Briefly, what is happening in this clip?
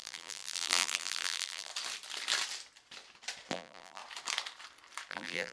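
Cellophane and plastic candy wrappers crinkling and rustling as wrapped sweets are handled inside an opened hollow plastic surprise egg, with sharp clicks and a few low knocks of the plastic egg halves.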